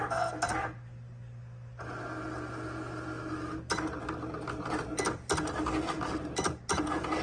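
Cricut cutting machine starting to cut stencil vinyl: its motors whir as the blade carriage travels and the rollers feed the mat. A short burst of movement comes about half a second in, then a pause, then steady whirring from about two seconds in, broken by several brief stops and clicks.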